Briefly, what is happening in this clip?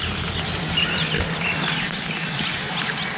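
Birds chirping over the faint steady patter of light rain.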